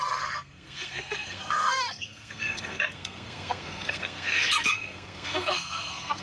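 An Ayam Ketawa (laughing chicken) rooster's crow that cuts off less than a second in, followed by chickens clucking and calling in short rising and falling notes. A sharp click comes about five seconds in.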